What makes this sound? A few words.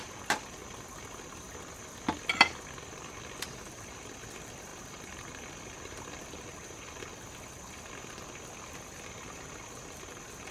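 knocking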